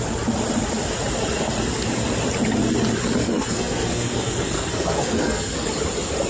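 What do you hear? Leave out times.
Water trickling and sloshing as a plastic gold pan is worked in a shallow river.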